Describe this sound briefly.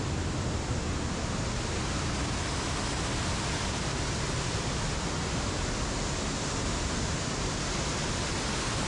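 Steady rushing of a waterfall and fast water over rock, a dense unbroken roar with no pauses.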